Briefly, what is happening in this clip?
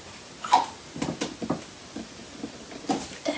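Mostly near silence.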